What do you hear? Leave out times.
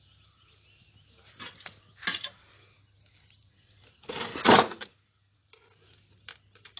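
Metal pots and utensils being handled: scattered clinks and scrapes.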